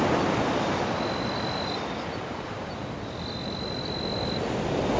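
Soft, even rushing noise like distant surf, fading down about halfway through and swelling again near the end. A faint high steady tone comes and goes about every two seconds.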